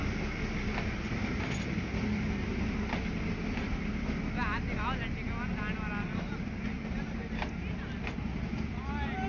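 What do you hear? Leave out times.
A diesel locomotive passes close by hauling a passenger train.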